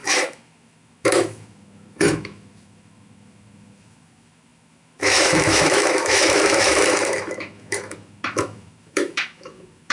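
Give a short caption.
Sewing machine stitching in stop-start runs: a few short runs, two sharp clicks.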